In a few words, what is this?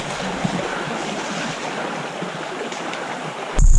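paintball marker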